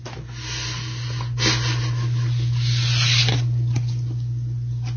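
Trading cards and rigid plastic toploaders handled in gloved hands, making soft sliding and rustling noises in a few swells over a steady low hum.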